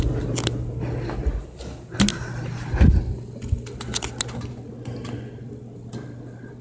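Handling noise from a handheld camera being carried around a room: scattered, irregular clicks and taps, the loudest about two and three seconds in, over a steady low hum.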